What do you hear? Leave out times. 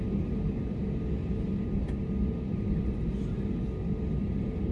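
Airbus A320 cabin noise while taxiing: a steady engine hum and rumble with a faint high whine.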